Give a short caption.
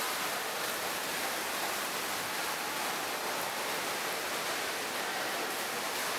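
Steady rushing wash of noise from swimmers splashing through a freestyle race in an indoor pool, mixed with crowd din.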